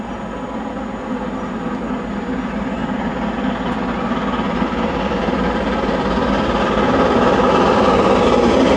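GWR Castle class 4-6-0 steam locomotive No. 5043 approaching at speed with its train, its rumble on the rails growing steadily louder as it nears.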